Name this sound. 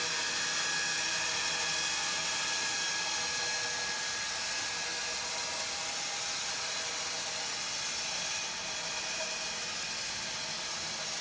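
motorcycle loader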